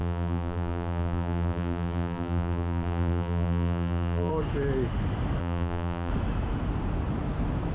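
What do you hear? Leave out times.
Steady road traffic from a busy street below, a constant rumble of engines and tyres.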